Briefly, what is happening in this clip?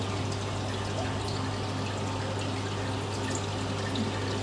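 Aquarium filter running: a steady trickle of water over a low, even hum, with a few faint ticks.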